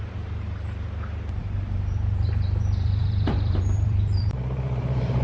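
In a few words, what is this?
boat engine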